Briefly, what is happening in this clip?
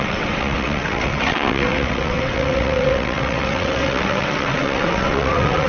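A Sennebogen log-handling material handler running steadily.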